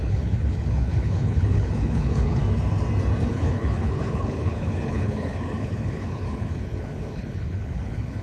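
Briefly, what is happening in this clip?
Double-stack container train of well cars rolling steadily past: a continuous low rumble of steel wheels on the rails.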